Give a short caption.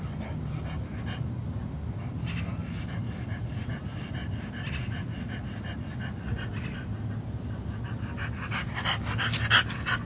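French bulldog panting close to the microphone.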